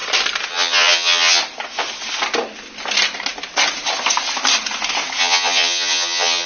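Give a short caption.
Brown kraft wrapping paper rustling and crinkling in irregular bursts as it is unfolded by hand.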